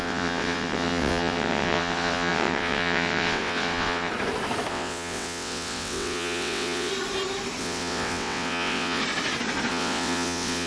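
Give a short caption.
Harz metre-gauge steam locomotive working flat out, its exhaust loud as it passes close.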